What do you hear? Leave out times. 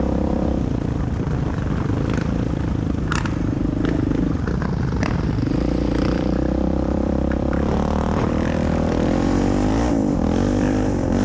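ATV engine running under way, its pitch rising and falling with the throttle, with scattered knocks and rattles as the machine rides over bumps in the trail.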